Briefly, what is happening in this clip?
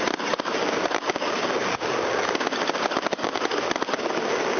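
Fireworks display going off continuously: a dense barrage of crackling and bangs from aerial shells and fountains.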